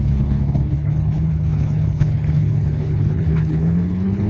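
Ferrari sports cars, a 458 Spider and an 812 Superfast, driving slowly past at low revs with a steady engine note that rises in pitch near the end as one is revved.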